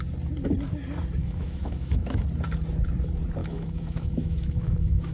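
Small boat on the water: scattered knocks and thumps against the hull over a low steady hum.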